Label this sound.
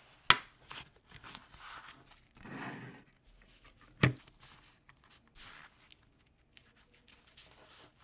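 hands handling parts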